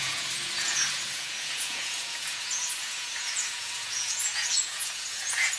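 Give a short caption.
Paintbrush working sealant onto the top of a ballast keel around the keel bolts: faint scratchy brush strokes over a steady hiss.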